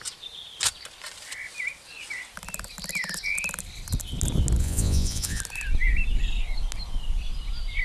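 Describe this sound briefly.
Birds chirp in the background while a spade knocks against clay roof tiles being set upright around a hole in the ground.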